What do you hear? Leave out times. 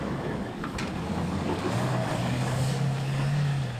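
Isuzu D-Max V-Cross pickup's four-cylinder diesel engine revving hard under load on a steep dirt climb, with the tyres spinning in loose dirt.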